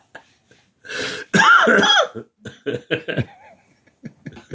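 A man laughing: one loud outburst about one and a half seconds in, then a run of short laughs that fade away.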